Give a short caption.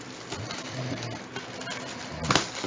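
Clear plastic shrink wrap being torn and crinkled off a cardboard box, a run of crackling with many small clicks.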